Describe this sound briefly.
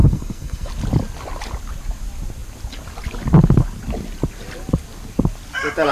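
A rooster crowing.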